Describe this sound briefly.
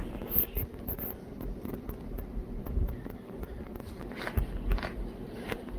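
Puppies shuffling and burrowing in bed sheets.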